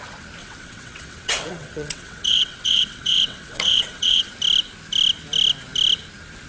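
A series of about ten short, high chirps, evenly spaced at about two and a half a second and lasting some four seconds, over a faint steady high hum; a single sharp click comes shortly before the chirps.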